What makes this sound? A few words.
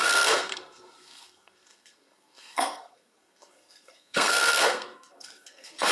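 sewing machine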